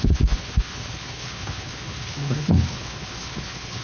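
A few dull low thumps in the first second, then a steady low hum, with a short murmured voice about two and a half seconds in.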